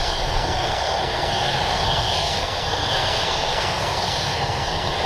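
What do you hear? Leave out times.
Airbus H135 helicopter running on the ground before take-off: its twin Pratt & Whitney PW206B3 turboshaft engines and spinning rotors make a steady loud noise, with a faint high whine over it.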